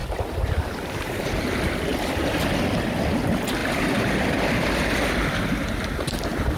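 Small waves washing up over a sand-and-pebble shore, the wash swelling about halfway through and easing off again, with a couple of short clicks near the end.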